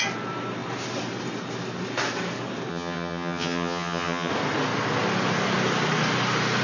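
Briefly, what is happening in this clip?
Quick metal clinks and taps of utensils at a red bean cake street stall over a steady street noise.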